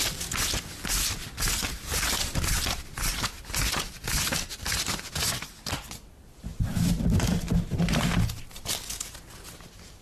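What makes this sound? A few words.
noise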